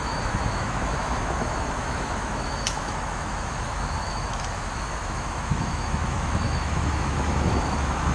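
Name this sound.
cricket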